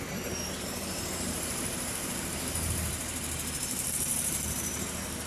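Caterpillar 150 kVA diesel generator set running steadily after start-up, a low even hum with a high whine that rises and is loudest about three and a half seconds in.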